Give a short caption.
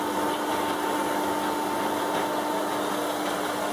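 Industrial cutting press and its progressive feed system running: a steady machine whirr with two held tones over a noisy hiss.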